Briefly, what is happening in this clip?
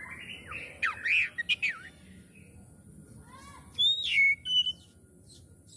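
Oriental magpie-robin singing: varied whistled phrases of rising and falling notes, delivered in bursts with short pauses between them.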